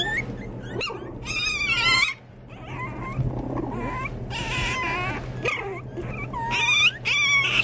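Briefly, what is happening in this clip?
A litter of small fluffy puppies yipping and whimpering, several high-pitched squeaky cries at a time. The cries come in bursts with short lulls between them, over a steady low hum.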